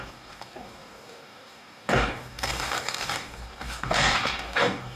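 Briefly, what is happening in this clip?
Tarot deck being shuffled by hand close to the microphone.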